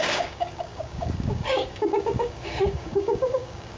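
A person giggling: quick, high-pitched laughter in short repeated syllables, with a few brief breathy gasps between.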